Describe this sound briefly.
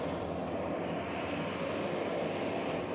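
Propeller engines of amphibious firefighting planes droning steadily as the planes skim the sea surface to scoop water.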